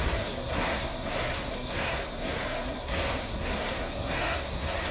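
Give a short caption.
Steam locomotive working steadily.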